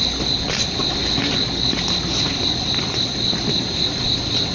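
Insects trilling steadily in a high, even tone, with scattered short clicks and rustles of hands working in shallow water. The loudest click comes about half a second in.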